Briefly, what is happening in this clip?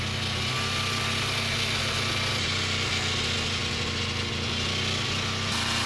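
Snowmobile engine running under way.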